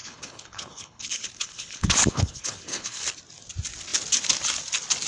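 Dry leaves and twigs crackling and rustling underfoot as dogs and a person walk a leaf-littered dirt path, with many quick crunches and a loud bump about one and a half seconds in.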